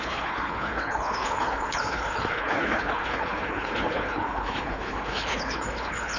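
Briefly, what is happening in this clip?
Outdoor background of steady road-traffic hum, with footsteps swishing through long grass and undergrowth and a few short bird chirps.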